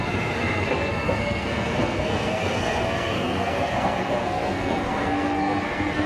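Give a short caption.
JR East E653 series limited-express electric train pulling out of the platform and running past, with steady wheel and rail noise.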